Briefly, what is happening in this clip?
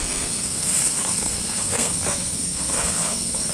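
Steady high-pitched drone of insects.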